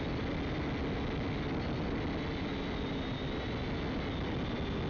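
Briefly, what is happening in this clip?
Small toy quadcopter's motors and propellers whining steadily in flight, heard loud and close through the drone's own onboard camera microphone, the whine shifting slightly in pitch as the throttle changes.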